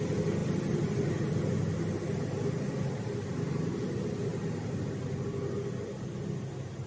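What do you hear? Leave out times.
Diesel-hauled passenger train pulling out of a station.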